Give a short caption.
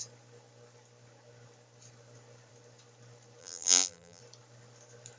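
A steady low hum.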